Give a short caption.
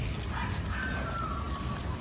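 Cockatiel whistling a series of short, clear notes, several stepping or gliding upward, with a few brief sharp rustles in between.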